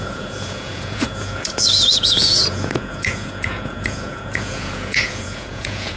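About a dozen sharp clicks or snaps at irregular intervals, with a brief high hiss about one and a half seconds in.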